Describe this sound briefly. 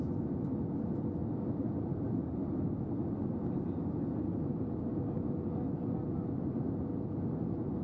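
Steady cabin noise inside an Airbus A320neo over the wing during descent: a deep, even rush of airflow and Pratt & Whitney geared-turbofan engine drone. A faint steady whine rides on top and fades in and out.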